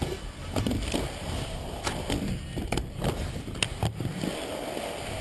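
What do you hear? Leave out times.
Aggressive inline skate wheels rolling on a concrete skatepark surface: a steady rumble, broken by several sharp clacks of the skates striking the ground.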